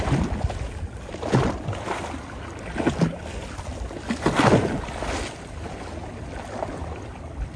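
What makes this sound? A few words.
sea waves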